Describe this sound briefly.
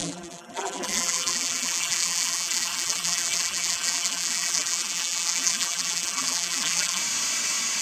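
CNC milling machine cutting a metal part under flood coolant: the spindle runs with a steady whine over a high hiss of cutting and coolant spray.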